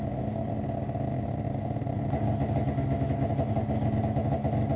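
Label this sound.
snowmobile engine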